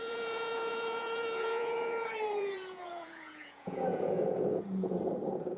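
Electric router's high-speed motor running at a steady high whine, then winding down in a long falling pitch after it is switched off. About four seconds in, a rougher, noisier sound takes over, with a short break near the end.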